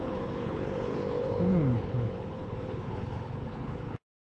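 Motorcycle engine running steadily with traffic and road noise, and its pitch falls briefly about two seconds in as the bike slows. The sound cuts off suddenly near the end.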